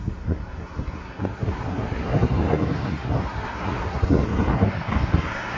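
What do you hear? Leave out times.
Cars driving past on a road, tyre and engine noise rising and falling, with wind buffeting the microphone.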